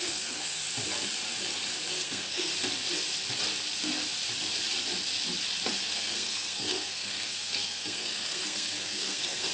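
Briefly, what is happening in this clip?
Blended spice paste with kaffir lime and bay leaves sizzling steadily in oil in a wok, with a metal spoon stirring and lightly scraping against the pan.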